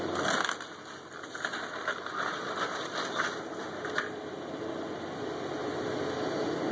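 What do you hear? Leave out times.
Caterpillar excavator's diesel engine running under load while its bucket crushes and drags the timber wreckage of a house, with irregular cracking and splintering of wood.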